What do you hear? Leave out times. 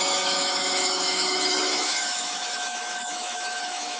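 Vision Wide ASM five-axis machining centre milling the flange face of a cast metal housing: steady metal-cutting noise with a spindle whine.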